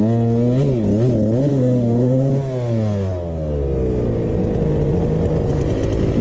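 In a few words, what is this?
dirt bike engine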